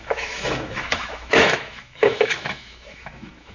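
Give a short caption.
Socket, extension and ratchet knocking and scraping against metal while being fitted to a brake master cylinder mounting nut: a few sharp clicks and knocks.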